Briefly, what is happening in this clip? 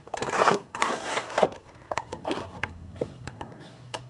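Handfuls of wet red-soil mud squelching and slapping as they are scooped by hand from a plastic basin and dropped into a plastic crate.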